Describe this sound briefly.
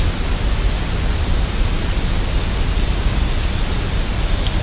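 Insects chirping in a steady high drone.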